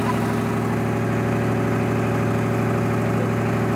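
Riverboat's engine running steadily under way: a constant low drone with no change in speed.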